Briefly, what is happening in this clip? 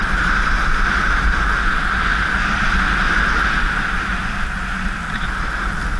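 Wind buffeting an action camera's microphone during a fast ski descent, a steady rumble under the hiss of skis sliding through powder snow.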